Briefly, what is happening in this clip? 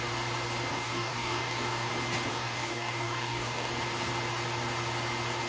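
High-velocity pet dryer blowing a dog's wet coat dry through its hose: a steady, unbroken rush of air with a constant motor whine that includes a high tone.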